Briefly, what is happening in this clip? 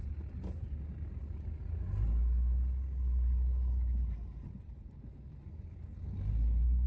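A 2003 Dodge Ram 2500 pickup's engine and drivetrain heard from inside the cab while plowing snow.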